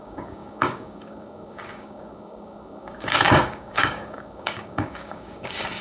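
Plastic planner punch board pressed down by hand, punching a hole through paper with one loud short clunk about three seconds in. Lighter plastic clicks and taps from handling the board and paper come before and after it.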